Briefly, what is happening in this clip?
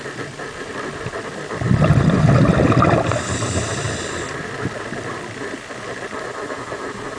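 A scuba diver breathing through a regulator underwater.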